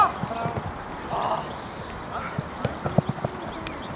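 Youth football match: a player's shout at the start, then scattered short thuds of running feet and the ball on artificial turf.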